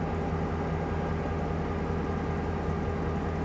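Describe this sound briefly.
Diesel locomotive engine running steadily close by, a constant heavy hum with a few fixed tones.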